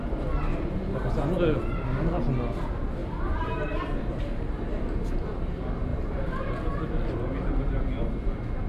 essen, main station, track 4
At track 4 -a female announcement - the sound of a school class and other travellers waiting on their train connection - a male announcement and the arrival of a train.
Projekt - Stadtklang//: Hörorte - topographic field recordings and social ambiences